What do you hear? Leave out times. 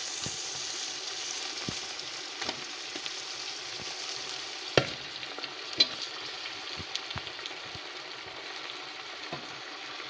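Raw chicken pieces sizzling steadily in hot oil with onions and chillies in a pot.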